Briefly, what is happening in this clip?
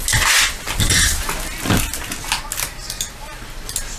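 Plastic shrink wrap being torn and peeled off a sealed trading-card hobby box, in a few short bursts.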